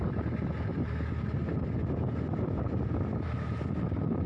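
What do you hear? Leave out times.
Engine of a traditional wooden trawl fishing boat running steadily under way, with waves rushing and splashing against the hull.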